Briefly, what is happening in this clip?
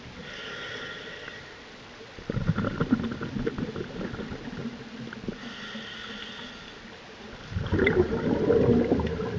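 Scuba diver breathing through a regulator underwater.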